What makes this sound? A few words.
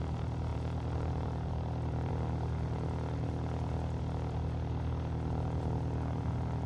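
motor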